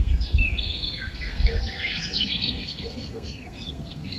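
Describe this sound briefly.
Several songbirds singing at once in an early-morning chorus, faint chirps and trills overlapping and going on throughout, with a low rumble now and then underneath.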